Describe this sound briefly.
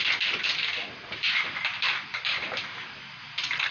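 Aerosol spray paint can being shaken, its mixing ball rattling in three quick bursts of clicks.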